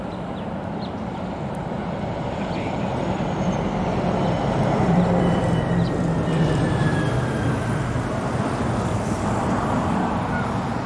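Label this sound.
traffic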